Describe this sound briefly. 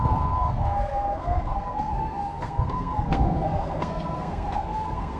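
Two emergency-vehicle sirens sounding together over city traffic.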